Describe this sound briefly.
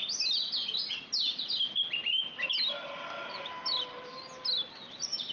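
Lombok yellow white-eye (kecial kuning, a Zosterops) calling in a fast run of sharp, sweeping 'ciak' chirps.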